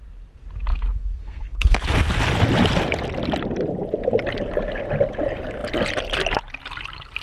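A jump into the sea: a splash about one and a half seconds in, then the rushing and bubbling of water around a camera held underwater, which cuts off about six and a half seconds in as the camera surfaces, followed by water sloshing at the surface.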